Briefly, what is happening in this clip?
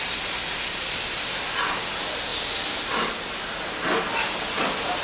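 Isle of Man Railway steam locomotive No. 4 Loch, a Beyer Peacock tank engine.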